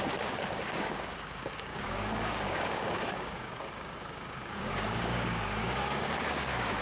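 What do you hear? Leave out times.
Jeep Wrangler Rubicon engine revving in repeated short surges, about eight in all, as it crawls over ice and rocks, with a steady crunching and rushing of tyres on ice and stones underneath.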